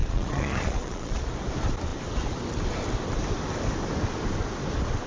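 Wind buffeting the microphone in a low, gusting rumble, over the wash of the sea at the water's edge.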